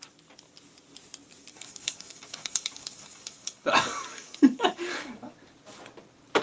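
Light irregular clicks and taps, then a short, loud burst of indistinct voice about four seconds in and another brief one near the end.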